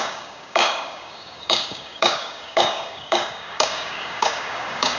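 A camp knife chopping into an oak limb: about ten sharp blade strikes into the wood, nearly two a second, the later strikes lighter.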